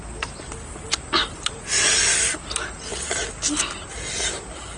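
Close-up eating sounds: a person biting and chewing raw green tamarind pods, with sharp crunching clicks in the first two seconds and a longer sucking hiss about two seconds in.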